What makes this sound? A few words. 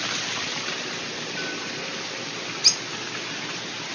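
waterfall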